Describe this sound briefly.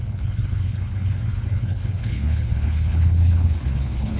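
Historic cars' engines running, with a steady low rumble and cars accelerating away, the engine pitch rising as each pulls off.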